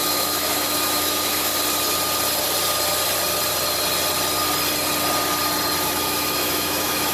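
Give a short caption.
Thermwood CNC router running with a steady machine hum and a held tone.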